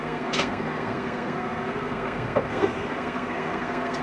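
Steady background hum of a room, with a brief click about half a second in and a couple of faint small knocks later on.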